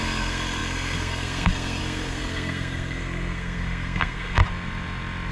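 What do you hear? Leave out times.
Small tiller outboard motor running steadily, pushing the boat along.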